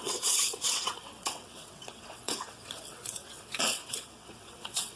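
A person chewing food close to the microphone: scattered sharp, wet mouth clicks about once a second, with quiet in between.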